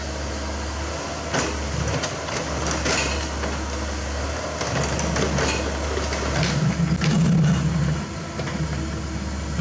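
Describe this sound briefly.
CAT 305.5E2 mini excavator's diesel engine running steadily under digging load as the bucket cuts into a dirt-and-rock bank, with scattered sharp knocks and scrapes of the bucket on stones.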